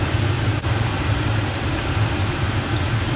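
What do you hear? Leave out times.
A kitchen fan running with a steady whirring and a low hum, over a wok of stir-fried noodles.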